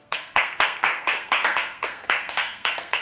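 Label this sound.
clapping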